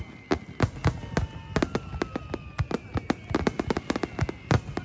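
Aerial fireworks barrage: shells bursting in rapid, irregular booms and cracks, several a second, the loudest near the end.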